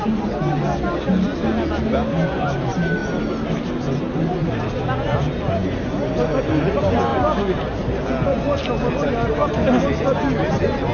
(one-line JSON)
{"title": "Cr Victor Hugo, Saint-Étienne, France - St-Etienne (42000)", "date": "2018-12-08 14:00:00", "description": "St-Etienne (42000)\nManifestation des \"Gilets Jaunes\"", "latitude": "45.43", "longitude": "4.39", "altitude": "536", "timezone": "Europe/Paris"}